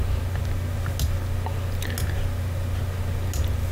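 A handful of sharp, separate computer mouse clicks, irregularly spaced, over a faint steady low hum.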